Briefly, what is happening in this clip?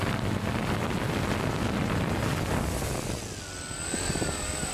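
DJI Phantom quadcopter's motors and propellers buzzing, with heavy wind rush on the onboard microphone.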